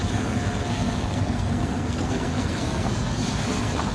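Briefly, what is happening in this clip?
Low, steady hum of a large container ship's engines as it passes close by, with wind buffeting the microphone.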